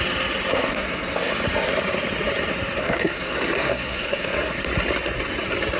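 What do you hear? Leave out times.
Robot vacuum cleaner running as it rolls across concrete: a steady motor and brush whir.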